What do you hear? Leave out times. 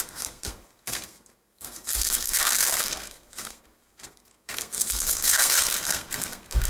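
Foil trading-card pack wrappers being torn open and crinkled by hand, in bursts with short quiet gaps between.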